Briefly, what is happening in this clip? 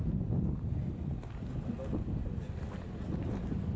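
Wind buffeting the microphone over the steady rumble of an off-road vehicle's engine running, with voices in the background.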